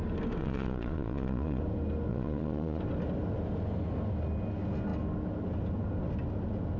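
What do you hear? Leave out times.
Skid steer engine running steadily with a constant low rumble, with scattered knocks and clatter through it.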